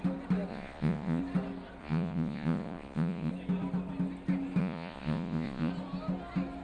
National Chiang Kai-shek Memorial Hall - Square entrance
Drum, Selling ice cream sound, Binaural recordings, Sony PCM D50 + Soundman OKM II
10 October, ~20:00